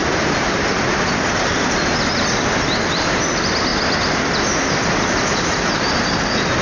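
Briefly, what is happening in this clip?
Steady outdoor background hiss.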